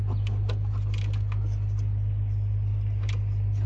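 Ratcheting box-end wrench clicking irregularly as it turns the alternator mounting bolts, a few clicks in the first second and a half and a few more near the end, over a steady low hum.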